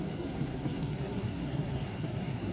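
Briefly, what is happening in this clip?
Motorised bumper boats running steadily on the pool, a continuous low engine drone.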